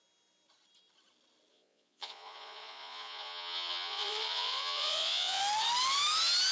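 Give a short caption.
Align T-REX 500 electric RC helicopter's brushless motor and gear train spooling up for takeoff.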